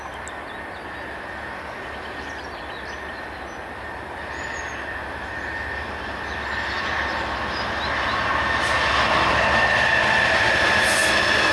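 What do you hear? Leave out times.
Class 66 diesel locomotive approaching.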